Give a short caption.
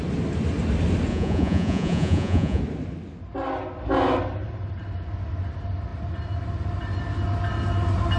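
CSX freight train's autorack cars rolling past with a steady rumble.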